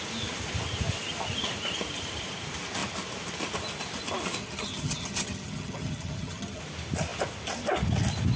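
A chicken being slaughtered, flapping and thrashing against the dirt ground in irregular bursts, heaviest in the last second or so.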